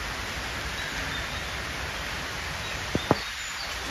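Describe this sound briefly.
Steady outdoor ambient hiss with a few faint, distant bird chirps.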